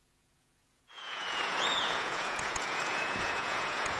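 Audience in a large hall applauding, the clapping starting suddenly about a second in and then keeping up steadily.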